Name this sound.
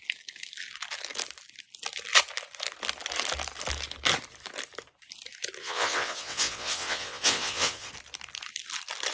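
paper wrapper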